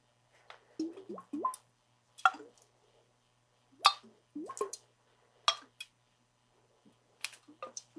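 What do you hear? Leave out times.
Water sloshing and glugging inside a clear skull-shaped container as it is handled and tipped, in short irregular splashes and gulps with light clinks against its wall.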